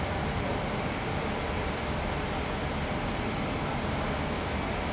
"Night on west terrace April 1st" Soundscape
Chapter XXX of Ascolto il tuo cuore, città, I listen to your heart, city
Wednesday April 1stth 2020. Fixed position on an internal terrace at San Salvario district Turin, three weeks after emergency disposition due to the epidemic of COVID19. Different position as previous recording.
Start at 10:52 p.m. end at 11:39 p.m. duration of recording 47'02''.
Piemonte, Italia, April 2020